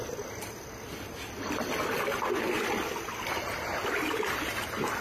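Pool water sloshing and splashing as a moose wades and shifts its legs in the shallow end of a swimming pool, in irregular bursts with a few sharper splashes between about two and five seconds in.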